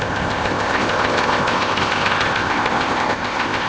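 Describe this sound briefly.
Heritage train passing close by.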